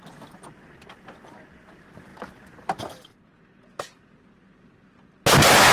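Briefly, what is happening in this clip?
Clicks and knocks of a TOW missile tube being handled and latched into an M41A7 ITAS launcher.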